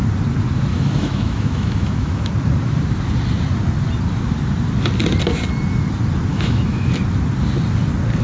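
Steady low outdoor rumble, with a few faint clicks a little past the middle.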